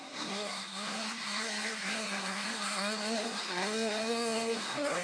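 Enduro dirt bike engine revving hard under load as it climbs a steep dirt slope, the pitch wavering up and down as the throttle is worked. Near the end the revs drop, then pick up again in a few quick blips.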